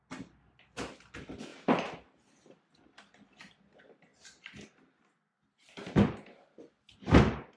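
A new window unit bumped and shifted by hand in its rough opening: a run of irregular knocks and thumps with scuffing between, the loudest about two seconds in and twice more near the end.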